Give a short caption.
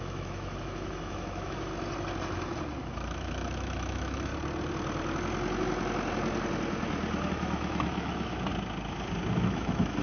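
Fiat 640 tractor's four-cylinder diesel engine running under load as its front blade pushes a pile of loose dirt, a steady low drone that grows louder as the tractor comes closer.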